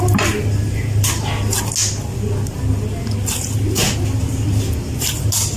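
Clear slime being squeezed and kneaded by hand, giving irregular sticky clicks and squelches, over a low steady hum.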